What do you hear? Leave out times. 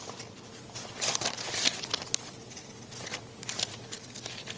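Thin Bible pages being leafed through and turned: a run of short, irregular crinkling rustles.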